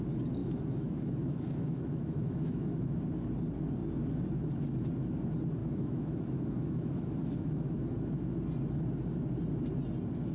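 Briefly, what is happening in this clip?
Steady engine and air noise of an Airbus A330-200 heard from a window seat inside the cabin as it climbs out after takeoff: a dense, even low rumble that holds unchanged.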